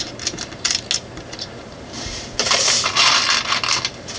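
Small plastic building bricks clicking and rattling as they are handled and rummaged in a plastic tub: a few sharp clicks in the first second, then a longer rattle a little past the middle.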